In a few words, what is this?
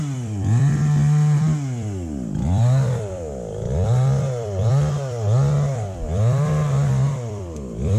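chainsaw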